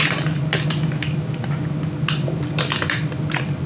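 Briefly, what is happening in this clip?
Clear plastic bag crinkling and rustling as it is handled.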